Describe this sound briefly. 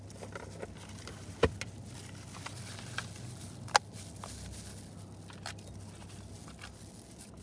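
Handling and eating noises: a paper food box and plastic-gloved hands rustling and clicking, over a steady low hum inside the car.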